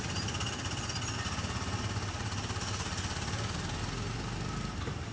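Small gasoline engine of a Tomorrowland Speedway ride car running at low speed with a steady, rapid, rough putter, heard from the driver's seat.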